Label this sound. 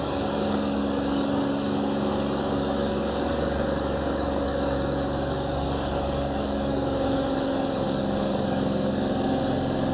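boat engine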